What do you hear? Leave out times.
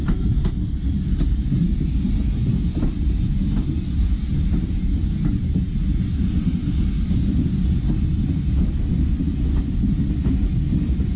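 Heritage railway train running along the line, heard from on board a carriage: a steady low rumble with occasional faint clicks from the wheels on the track.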